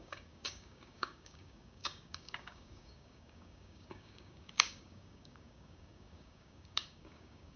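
Snow crab leg shells cracked and snapped apart by hand: a scatter of sharp cracks and clicks, the loudest just under five seconds in and another at about seven seconds.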